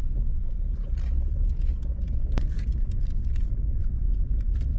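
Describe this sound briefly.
Steady low road and engine rumble inside a moving car's cabin.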